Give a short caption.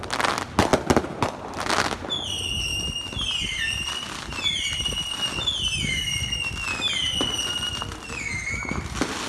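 Fireworks and firecrackers going off around the neighbourhood: a constant crackle with frequent sharp bangs.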